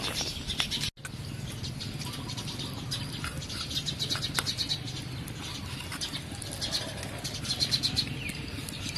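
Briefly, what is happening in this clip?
Dry flour crunching and rustling on a metal tray as pork ribs are pressed and rolled in it by hand, a soft crackle with small scattered clicks over a steady low hum.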